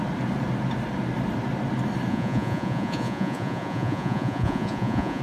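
Chopsticks scraping and tapping stir-fried vegetables out of a frying pan into a steel pot, with a few light clicks, then two dull knocks near the end as the pan is set down. A steady hum runs underneath.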